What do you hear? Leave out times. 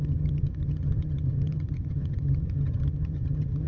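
ZooLiner miniature streamliner locomotive running over a trestle: a steady running noise with a faint steady whine.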